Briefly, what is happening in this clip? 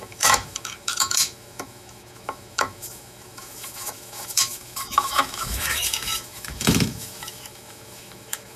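A screwdriver clicking and scraping against the cast-aluminium bed of a Singer Featherweight 221 sewing machine, with scattered sharp metallic clicks and knocks.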